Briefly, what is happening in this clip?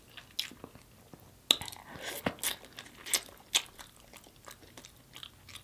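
Close-miked eating sounds: a person biting and chewing sauce-covered rotisserie chicken, with many short wet mouth clicks and smacks.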